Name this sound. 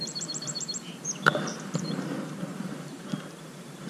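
splash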